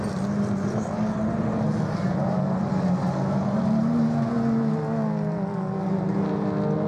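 Several small autocross race cars running hard through a dirt-track corner, their engines at high revs with the pitch wavering as they accelerate. A second engine note comes in about halfway through as more cars close up.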